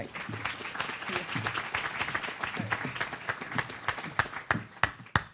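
Audience applauding, thinning out to a few last separate claps near the end.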